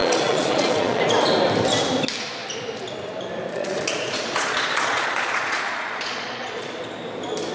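Voices and calls echoing in a large sports hall, with many short sharp hand slaps as the handball players high-five one another along the line.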